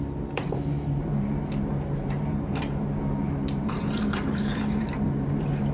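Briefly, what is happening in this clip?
A few short beeps from an air fryer's touch panel being set, over a low steady hum.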